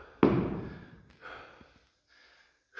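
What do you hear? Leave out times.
A man's heavy, strained breathing while holding a 732.5 kg barbell across his shoulders.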